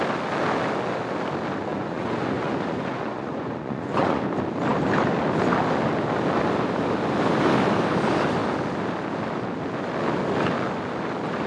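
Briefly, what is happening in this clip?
Wind buffeting the microphone of a camera mounted outside a moving car, mixed with road and traffic noise: a continuous rushing that swells and eases again and again.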